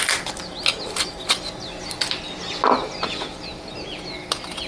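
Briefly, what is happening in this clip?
Chef's knife cutting garlic cloves on a wooden cutting board: scattered knife taps and slicing as the cloves are peeled and cut.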